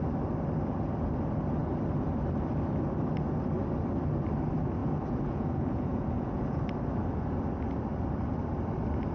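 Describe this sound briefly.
Steady road and engine noise of a car heard from inside its cabin while cruising.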